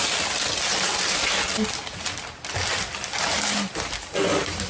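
Thin plastic shopping bags rustling and crinkling as groceries are handled and lifted out of them, densest in the first two seconds or so.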